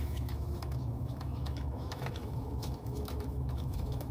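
Light, irregular clicks and taps of hand tools and small engine parts being handled while spark plugs are worked on, over a steady low hum.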